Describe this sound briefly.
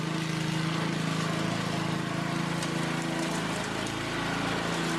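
Straight-piped push lawn mower, its small single-cylinder engine running with no muffler. The engine runs steadily, its speed dipping and recovering now and then.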